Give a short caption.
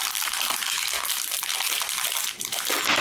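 Thin plastic packaging bag crinkling and rustling continuously as hands unwrap a small metal microscope-stand part from it.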